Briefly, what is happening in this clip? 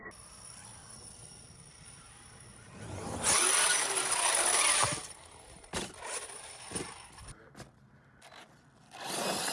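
Arrma Infraction RC car's electric motor whining through about four loud full-throttle runs, its pitch rising and falling, with the tyres churning loose dirt. There is quieter driving between the runs.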